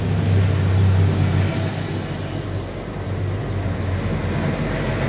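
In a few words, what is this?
vehicle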